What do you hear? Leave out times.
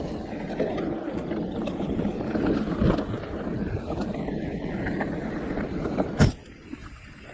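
Giant Reign E+ electric mountain bike ridden fast along a dirt forest singletrack: steady rumble of tyres and wind.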